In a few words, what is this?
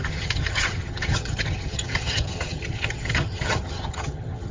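sticker sheet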